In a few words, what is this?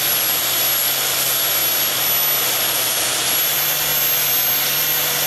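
sanding disc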